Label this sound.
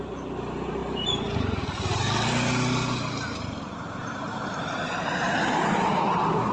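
vehicle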